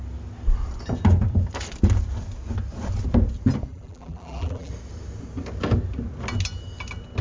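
Hand tools clinking, knocking and scraping against steel bolts and a floor-shifter mounting bracket as the bolts are worked loose: irregular sharp knocks over a low steady rumble.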